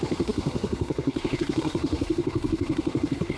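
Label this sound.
motorcycle engine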